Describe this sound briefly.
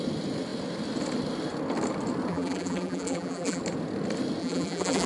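City street traffic and road noise heard from a moving bicycle.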